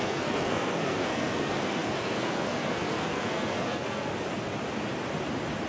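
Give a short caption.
Tsunami water rushing and churning over a shoreline wall.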